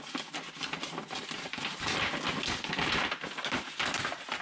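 Paper rustling and crinkling as a manila envelope is handled and opened, in a run of short scratchy strokes that grow louder about one and a half seconds in.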